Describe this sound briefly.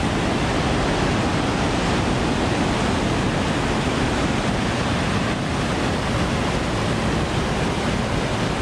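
Whitewater rushing over a river weir: a loud, steady rushing noise that never lets up.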